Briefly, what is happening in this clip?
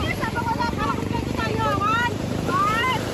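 Several people's voices, talking and calling out with sharp rises in pitch, over a steady low engine drone.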